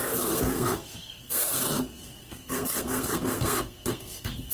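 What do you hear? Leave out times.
Black Sharpie marker drawing lines on paper.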